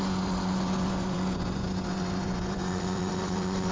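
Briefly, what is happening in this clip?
Kawasaki Ninja sport bike's engine droning at a steady pitch while cruising at freeway speed, heard from an accompanying car, with wind and road noise underneath.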